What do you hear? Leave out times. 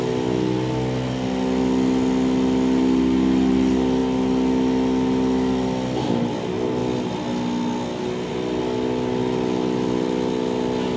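Small rotary engine on a test stand, spun up with a hand-held electric starter and running on biodiesel.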